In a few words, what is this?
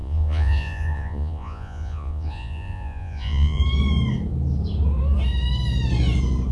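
kitten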